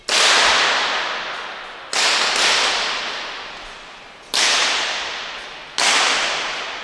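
Four .22 free pistol shots fired one after another at irregular intervals, each a sudden crack whose echo dies away slowly over about two seconds in a large, hangar-like hall.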